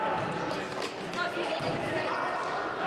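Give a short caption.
Children's voices shouting and calling in a reverberant sports hall during an indoor football match, with a few sharp thuds of the ball being kicked on the hard court.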